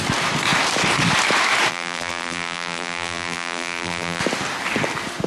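Audience applauding, building about half a second in and fading near the end.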